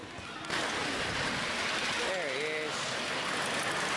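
A miniature steam locomotive venting a loud, steady hiss of steam, starting suddenly under a second in.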